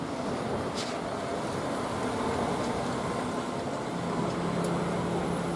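MAN concrete mixer truck's diesel engine running as the truck drives slowly along a street, with road noise. A steady low hum comes in about four seconds in.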